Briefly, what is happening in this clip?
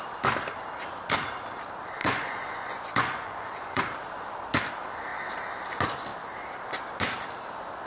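A basketball bouncing on an asphalt driveway as it is dribbled.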